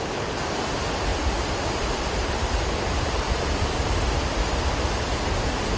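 Steady rushing roar of a muddy river in flood churning through and around a collapsed road bridge, with a deep rumble underneath.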